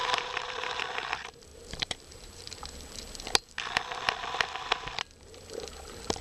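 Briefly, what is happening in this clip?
Underwater ambience from a snorkeler's camera.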